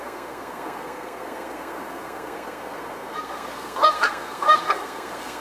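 Canada goose honking: a faint short call about three seconds in, then two louder honks about half a second apart, over a steady background hiss.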